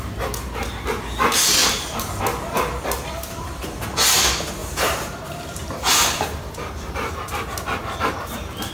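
Dogs sniffing hard at the gap under a closed door, with three loud rushing sniffs about one and a half, four and six seconds in and quieter panting and sniffing between.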